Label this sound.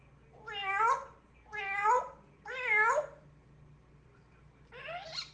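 parrot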